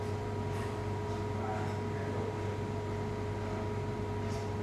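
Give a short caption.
A steady machine hum with a low drone and a thin whine, and scattered light knocks and clinks.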